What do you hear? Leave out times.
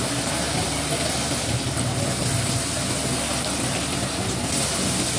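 Bakwan keranjang, vegetable-fritter batter in wonton-wrapper baskets, frying in shallow hot oil in a pan: a steady sizzling hiss.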